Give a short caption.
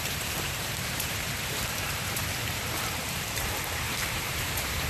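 Steady rain falling on forest leaves, with scattered drops ticking close by.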